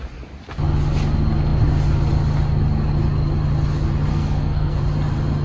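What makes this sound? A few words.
elevator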